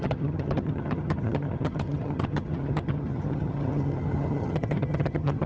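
Fireworks going off in a rapid, irregular series of sharp bangs and crackles, over a steady low rumble of wind on the microphone.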